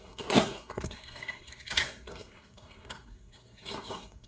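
Small toy cars clattering and clinking together as a child's hand rummages through them in a plastic storage basket, with louder rattles about half a second in, halfway through and near the end.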